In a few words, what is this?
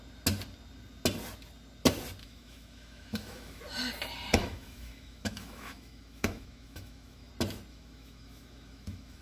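dough kneading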